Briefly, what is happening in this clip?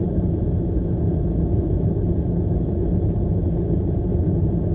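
Steady low rumble of a car engine idling, heard from inside the stationary car's cabin.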